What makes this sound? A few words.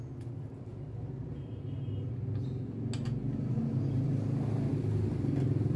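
engine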